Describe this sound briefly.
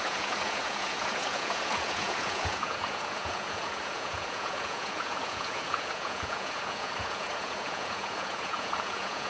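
Small stream pouring over rocks in a short cascade into a pool, a steady splashing rush of water.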